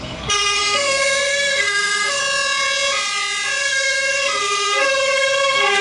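Two-tone siren of a MAN fire engine on an emergency run, stepping steadily back and forth between a low and a high note. It starts about half a second in.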